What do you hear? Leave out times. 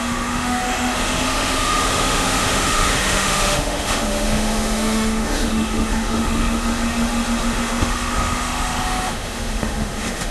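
BMW E30 race car's inline-six engine running under load, its pitch rising slowly through each gear.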